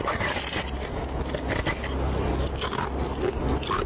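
Crunchy bites and chewing of a block of packed snow: a dense, continuous run of crackles as the snow breaks.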